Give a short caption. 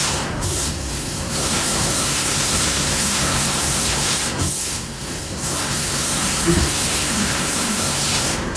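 Fiber laser cutting machine cutting steel sheet.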